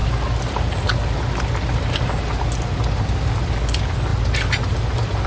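A person eating from a small ceramic bowl with chopsticks: chewing, with scattered light clicks of chopsticks against the bowl, over a steady low hum.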